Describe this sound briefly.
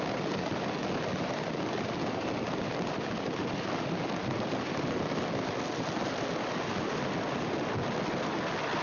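A burning load of fireworks crackling continuously.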